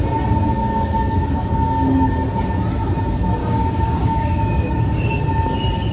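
Kawasaki C151 metro car heard from inside while moving: a steady low rumble of wheels on track with a steady high whine held throughout.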